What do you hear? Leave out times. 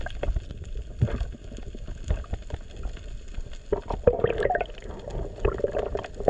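Underwater water noise heard through a diving camera housing as a freediver swims up toward the surface.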